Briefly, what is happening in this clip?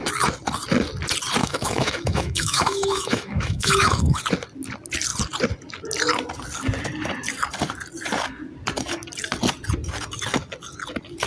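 Close-miked chewing of dry, crisp freezer frost: many irregular crunches and crackles in quick succession.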